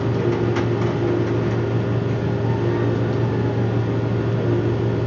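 Window air conditioner running with a steady hum and whir, with a single faint click about half a second in.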